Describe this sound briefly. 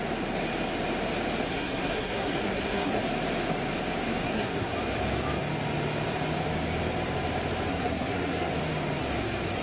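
Cabin noise inside a 2011 Orion VII hybrid transit bus standing at a stop: a steady drone of the drivetrain and ventilation fans with a faint high whine.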